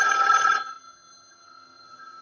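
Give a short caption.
Western Electric 500 rotary desk telephone's bell ringing on a ring cycle from a test analyzer.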